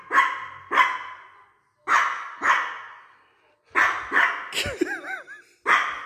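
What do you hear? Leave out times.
Miniature pinscher barking sharply and repeatedly in quick groups of barks with short pauses.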